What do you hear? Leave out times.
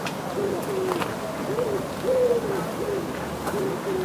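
A pigeon cooing in a long run of short, low notes that rise and fall.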